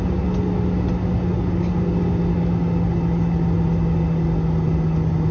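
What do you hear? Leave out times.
Steady roar inside an Airbus A320's cabin in flight, made by its CFM56-5B engines and the air rushing past the fuselage.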